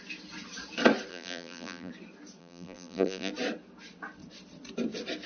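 Knife sawing through the crusty bark of a smoked brisket on a wooden cutting board: rasping back-and-forth strokes, with louder scrapes about a half, two and a half and four and a half seconds in.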